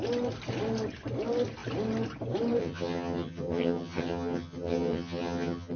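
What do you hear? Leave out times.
Consul 13 kg Maxi Economia top-load washing machine agitating a full load in deep water.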